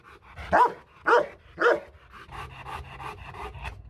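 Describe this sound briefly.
Rottweiler barking repeatedly, in volleys of two to four deep barks separated by short pauses.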